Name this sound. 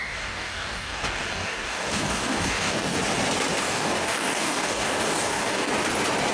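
electric train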